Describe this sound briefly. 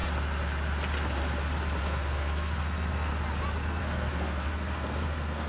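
Heavy diesel engine of earthmoving machinery running steadily under load, its revs slowly rising and falling, with a couple of sharp knocks.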